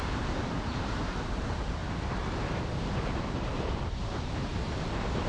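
Steady wind rumble on the microphone over the road noise of a moving car.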